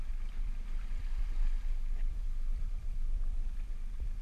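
Low wind rumble buffeting the microphone, with sea water sloshing against a small boat's hull. A single sharp knock sounds just after the start.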